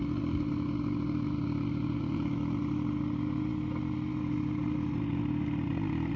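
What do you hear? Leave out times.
Small diesel engine of a VST Shakti VT-180D (Mitsubishi-type) four-wheel-drive mini tractor running steadily under load as it pulls a rotary tiller through a flooded paddy field.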